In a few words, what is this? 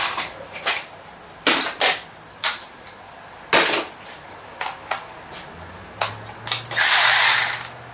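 power ratchet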